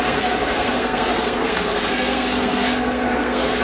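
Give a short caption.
Steady hiss with a hum beneath it from workshop machinery.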